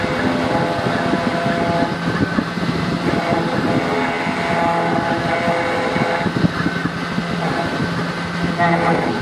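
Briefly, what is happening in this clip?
3040T desktop CNC router engraving aluminium with a 90° engraving bit: the spindle runs at 10,000 rpm with a steady high whine. Over it.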